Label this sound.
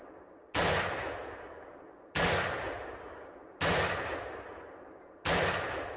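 gunshot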